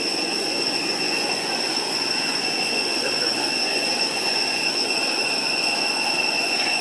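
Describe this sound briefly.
Cicadas droning steadily at a high pitch, a continuous shrill buzz that doesn't break, over a low, even background noise.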